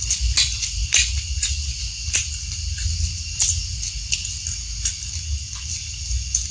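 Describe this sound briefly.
Close-miked chewing and crunching of raw lettuce and other crisp raw vegetables, with many irregular wet clicks and crunches over a steady hiss.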